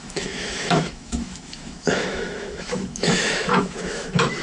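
Steel wool rubbing a small metal pin to scour light rust off it: a faint scratchy hiss, broken by a few light knocks, the sharpest about half a second in.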